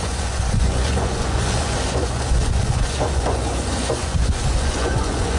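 Minced pork sizzling in a non-stick pan as a spatula stirs it, with a few light knocks of the spatula against the pan. The pork is nearly cooked through and drying out.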